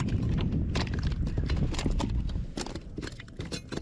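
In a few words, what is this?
fish thrashing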